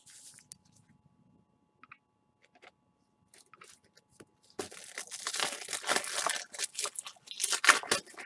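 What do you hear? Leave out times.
Gloved hands handling trading cards in plastic sleeves and top loaders.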